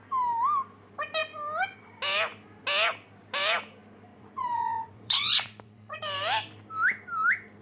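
Indian ringneck parrot calling: a run of about a dozen short calls, several of them rising in pitch.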